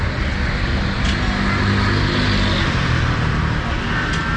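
A motor vehicle engine running close by, loudest about halfway through, over a steady background of street noise.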